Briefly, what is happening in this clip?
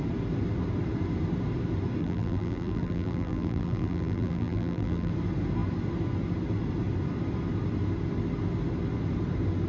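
Steady cabin rumble of a Boeing 737-800 in flight: the CFM56-7B engines and the airflow over the fuselage give a deep, even roar, with a faint thin whine on top.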